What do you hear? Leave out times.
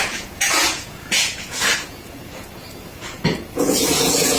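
Several short brushing noises.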